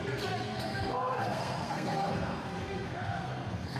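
Basketball court sound without crowd noise: a basketball bouncing on the hardwood during live play, with faint players' voices calling out.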